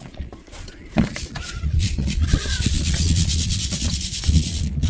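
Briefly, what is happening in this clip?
Ground wheat being sifted through a wooden-rimmed hand sieve: the mesh is rubbed and shaken over a metal tray, with a scratchy hiss and small knocks.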